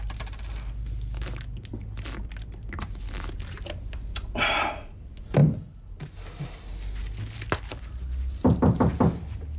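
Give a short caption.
Scattered knocks, clicks and small thuds of objects being handled and set down on a wooden desk, over a low steady hum.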